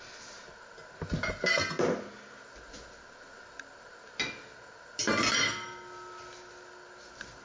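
Cookware clanking: a few sharp clanks about a second in, then a heavy enamelled casserole lid set down on its pot about five seconds in, with a clank that rings briefly.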